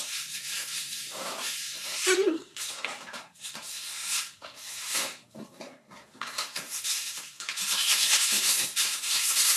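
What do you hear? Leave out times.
Sandpaper rubbed by hand along a wooden stair handrail, in short, irregular scratchy strokes.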